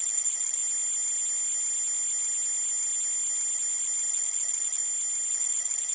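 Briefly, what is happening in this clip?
A loud, steady high-pitched whine made of several fixed tones, unchanging throughout.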